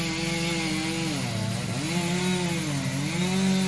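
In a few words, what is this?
chainsaw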